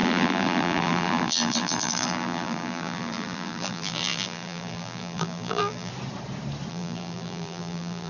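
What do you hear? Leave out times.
Metal mailbox doors and lids being opened and handled.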